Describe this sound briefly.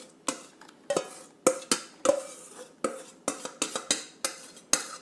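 Metal spoon scraping and clinking against a stainless mesh strainer as blended banana and goat milk is pushed through it into the soap oils: a quick, uneven run of sharp clicks and scrapes.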